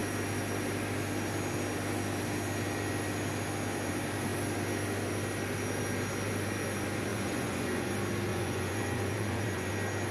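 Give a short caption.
Steady machine noise of a running steam turbine-generator set and its auxiliary pumps.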